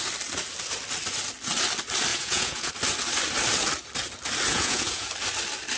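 Plastic-free paper packaging being torn open and crumpled by hand: a continuous irregular crinkling and crackling, with sharper rips here and there.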